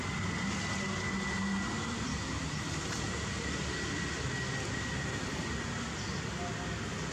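Steady outdoor background noise: a low rumble and hiss, with a faint, thin, high steady whine running through most of it.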